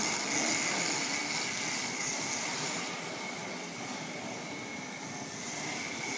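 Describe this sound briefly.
Electric motors of a home-built self-balancing scooter (250 W kid's-scooter motors) whirring, with a steady high whine over a hiss of machine noise.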